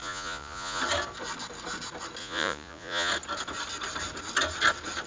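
Irregular scraping and rubbing as a Catalina 25's swing keel is cranked up a little, shifting against the hull and the hands steadying it.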